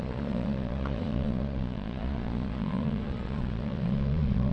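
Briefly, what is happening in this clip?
Steady motor-vehicle road noise.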